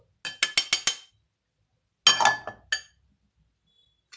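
Metal spoon tapping against stainless-steel bowls while knocking out cornflour: a quick run of about six light clinks, then a louder ringing clink and a couple of fainter ones.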